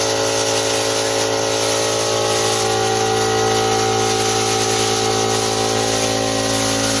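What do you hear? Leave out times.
Small electric air compressor running steadily with a hum, under the continuous hiss of a paint spray gun spraying.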